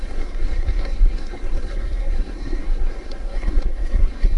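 Uneven low wind rumble buffeting the microphone, with faint scattered light ticks over it.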